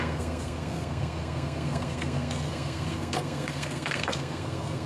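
Charcoal scratching against drawing paper in a few short strokes and taps, most of them bunched about two to four seconds in, over a steady low hum.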